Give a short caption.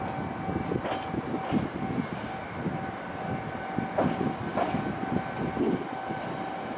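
Ichibata Electric Railway electric train, a former Keio car, pulling into a station: wheels clicking over rail joints as it slows.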